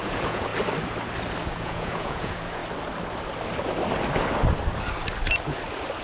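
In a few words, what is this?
waves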